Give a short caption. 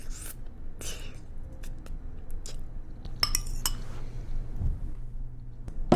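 A person chewing spaghetti from a bowl.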